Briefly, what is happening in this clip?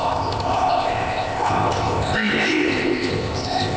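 Basketball game in a large gym: a ball bouncing on the wooden court, with a few sharper, louder knocks, and players and spectators calling out throughout.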